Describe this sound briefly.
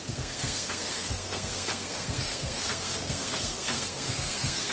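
Airbrush spraying paint onto a t-shirt: a steady, continuous hiss of compressed air, unbroken throughout.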